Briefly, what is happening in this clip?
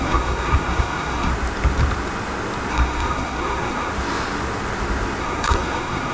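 Typing on a computer keyboard: scattered faint key clicks over a low steady hiss.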